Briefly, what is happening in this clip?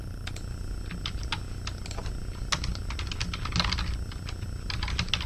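Computer keyboard typing: scattered single keystrokes.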